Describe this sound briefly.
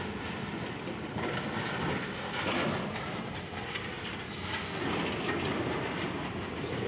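Demolition excavator at work, with a continuous irregular clatter of knocks and crunching debris and scraping metal.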